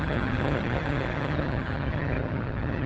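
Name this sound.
wind noise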